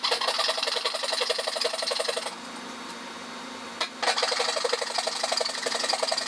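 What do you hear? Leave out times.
Dovetail saw cutting into a pine board by hand.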